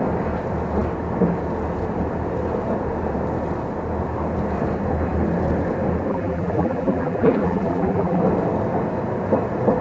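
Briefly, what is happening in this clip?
Fukui Railway Fukubu Line tram running, heard from inside the car: a steady rumble of motors and wheels on the rails, with a few short sharp clicks.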